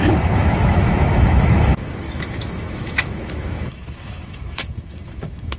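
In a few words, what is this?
campfire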